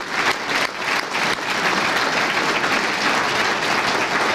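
Audience applauding loudly, with many hands clapping together at once.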